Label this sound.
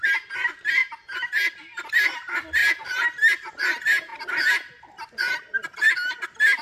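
chicken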